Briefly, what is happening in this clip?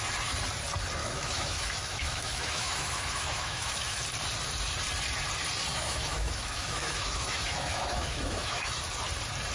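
Marinated chicken sizzling as it fries in oil and spices in a non-stick pot, with a spatula stirring and scraping through it now and then.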